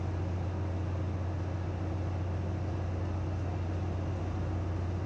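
Steady ship's engine-room machinery noise: a constant low hum under a broad, even noise.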